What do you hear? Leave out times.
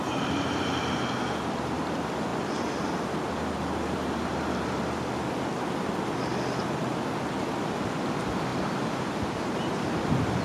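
Steady rushing wind noise in bare woods and on the microphone, with no breaks.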